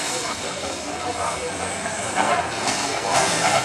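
Engines of a row of autocross race cars running together on the start grid, a steady mechanical din.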